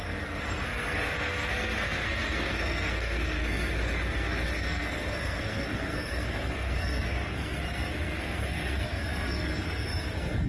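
Double-deck passenger train rolling past, a steady rumble of wheels on rail that swells about three and a half seconds in. Near the end come a few loud low thumps.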